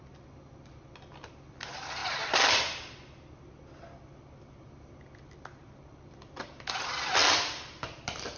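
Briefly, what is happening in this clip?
Makita 12 V cordless impact driver driving screws into the tool housing in several short runs, each growing louder into rapid hammering and stopping abruptly as the screw seats, with small clicks of screws and parts being handled in between.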